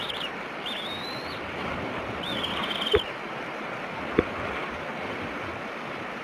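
Bald eaglet giving thin, high begging peeps, three calls in the first three and a half seconds, one rising and the last held level, over a steady hiss. Two sharp knocks come about three and four and a half seconds in.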